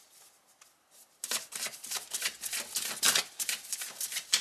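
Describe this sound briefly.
Tarot cards handled and shuffled by hand. There are a few scattered clicks as the cards are gathered, a short pause.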